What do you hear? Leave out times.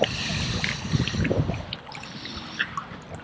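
Choppy, wind-driven lake water lapping and splashing in small irregular splashes, with wind rumbling on the microphone.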